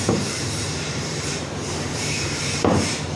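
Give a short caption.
Meat cleaver chopping mutton on a wooden block, about six heavy thuds in uneven groups.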